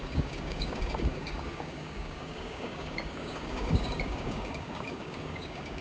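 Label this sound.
vehicle engine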